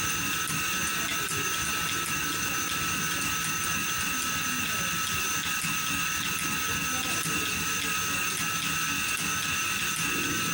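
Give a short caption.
Phoenix electric spinning wheel running steadily while cotton is spun: a continuous high motor whine with its spinning flyer, and small clicks scattered throughout.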